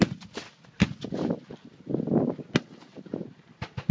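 Black-powder gunfire from a Civil War reenactment battle: about five sharp reports at uneven intervals, with rumbling echo between them.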